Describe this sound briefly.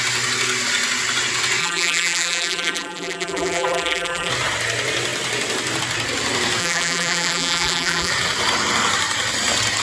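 Model diesel locomotive of an FS Class D445 running on a model railway layout.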